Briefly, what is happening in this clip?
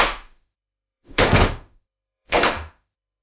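A run of separate door sounds, one after another with short silences between. The first several are single sharp shuts or thuds.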